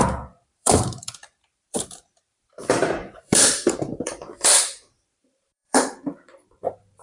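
A series of sharp knocks and clatters from household objects being handled and set down in a kitchen, spaced roughly a second apart, the two loudest a little past halfway.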